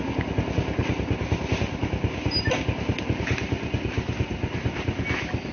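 Small motorbike engine idling with a steady fast putter, and a few sharp crackles from the campfire over it, the loudest a pop about two and a half seconds in.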